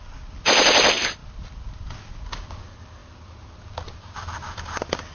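A short burst of rapid machine-gun-like fire lasting under a second, about half a second in. Scattered light clicks and knocks follow near the end.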